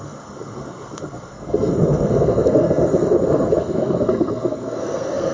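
Scuba diver's exhaled breath bubbling out of the regulator, heard underwater: a dense gurgling rush of bubbles that starts about two seconds in and lasts about four seconds.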